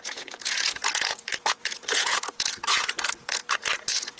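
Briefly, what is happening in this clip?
Small glass and plastic skincare bottles clinking and clattering against each other as they are lifted out of a drawer and set down: a rapid, irregular run of clicks and knocks.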